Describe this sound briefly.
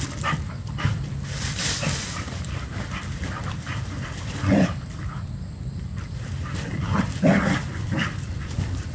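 Beagles playing and chasing, with scattered short dog sounds and panting over the rustle of their running.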